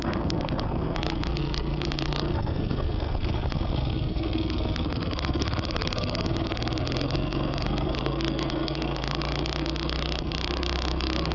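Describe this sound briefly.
Suzuki JR50's small two-stroke single-cylinder engine running at low, varying speed, its pitch shifting now and then, with frequent crackles and clicks over it.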